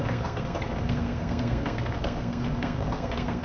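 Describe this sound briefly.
Computer keyboard being typed on: a run of quick, irregular key clicks.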